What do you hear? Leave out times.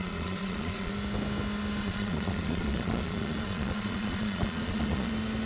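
BMW S1000RR's inline-four engine running at a steady engine speed.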